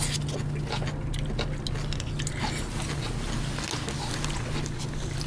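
Chewing of food, with faint small clicks of utensils and one sharp click of a utensil against a takeaway container about three and a half seconds in.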